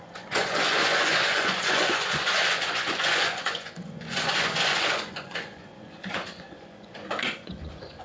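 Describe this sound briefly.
Close-miked eating sounds: a metal spoon clinks and scrapes in a ceramic bowl of oatmeal, with many small taps, and there is chewing and slurping in between.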